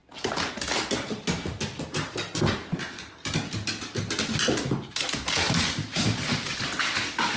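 A bull terrier's claws and paws clattering and scrabbling on wooden stairs as it runs and jumps down, a quick, irregular run of taps and scuffs with one heavy thump about two seconds in.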